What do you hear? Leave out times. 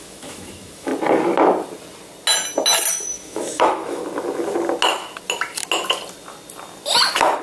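A glass jar and drinking glasses knocked and set down on a wooden table, giving a series of separate sharp clinks and knocks, with breathy rustling noises in between.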